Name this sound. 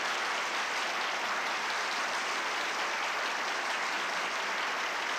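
audience applause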